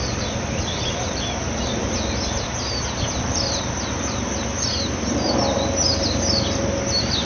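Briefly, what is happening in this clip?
Outdoor ambience with many small birds chirping and twittering throughout, short quick calls over a steady background.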